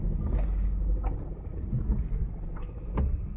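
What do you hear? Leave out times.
Trimaran under way on a calm sea: a steady low rumble of motion and water noise, with irregular sharp clicks and knocks from the boat.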